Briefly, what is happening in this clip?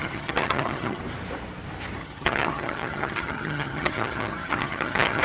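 Paper rustling and crackling in irregular short bursts as documents are handled, over the steady low hum and hiss of an old film soundtrack.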